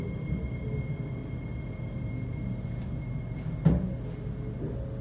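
Kawasaki C751B metro train running between stations, heard from inside the car: a steady rumble of wheels on rail with a faint high steady whine, and a lower motor tone falling in pitch near the start. One sharp knock sounds about four seconds in.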